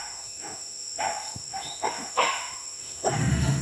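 Dholes (Indian wild dogs) giving short, sharp yelping calls as they mob a tiger, the loudest call about two and a half seconds in. A steady high insect drone runs underneath, and a fuller, low-pitched sound joins near the end.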